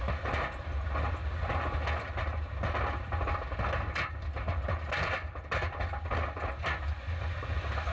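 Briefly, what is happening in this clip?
Onboard sound of a long-travel Subaru Outback driving hard over a rough, rocky dirt trail: a steady loud low rumble with constant rattling and clattering from the car as it bounces over the rocks.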